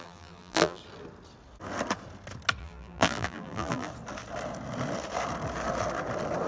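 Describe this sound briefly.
Skateboards on concrete across several clips: urethane wheels rolling, broken by sharp tail pops and board landings clacking down.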